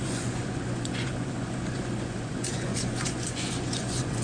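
Sleeved trading cards being handled: faint scattered clicks and rustles as a card is laid on the playmat and a deck is sorted in the hands, with a sharper click near the end, over a steady low hum.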